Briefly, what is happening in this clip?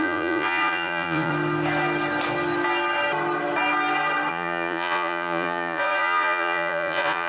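Several church bells in the Santa Croce basilica bell tower ringing together in a continuous festive peal. Repeated strikes sound over the long, steady hum of the larger bells.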